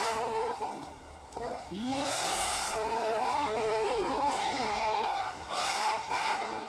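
Drift car's engine revving hard, its pitch rising and falling again and again through the slide, with two short hissing bursts of tyre noise about two and a half and five and a half seconds in.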